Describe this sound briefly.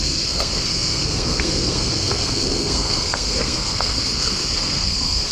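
Steady, high-pitched insect chorus, unbroken throughout, over a constant low rumble of wind on the microphone.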